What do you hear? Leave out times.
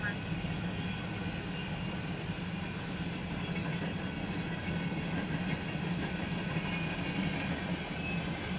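Empty covered hopper cars of a freight train rolling past, a steady rumble of wheels on rail.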